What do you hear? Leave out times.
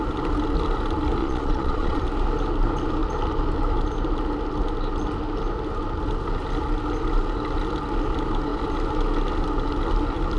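Steady wind and road rumble picked up by a camera riding on a moving bicycle along a paved road.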